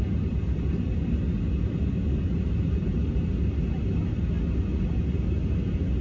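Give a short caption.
Steady low rumble of an airliner cabin in flight, jet engines and airflow heard from a window seat of an easyJet Airbus A320-family jet.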